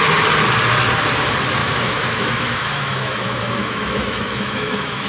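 HO scale model locomotive running on the track: a steady electric-motor hum with wheel-on-rail rumble that slowly fades as the train goes into a tunnel.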